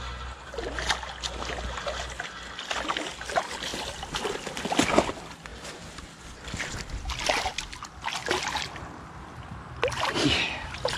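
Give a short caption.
A hooked bass splashing at the water's surface as it is played in, with irregular splashes, knocks and rustles.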